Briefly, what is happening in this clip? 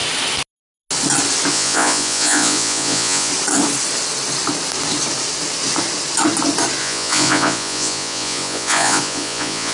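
Vegetables sizzling as they fry in a metal kadai, a steady hiss.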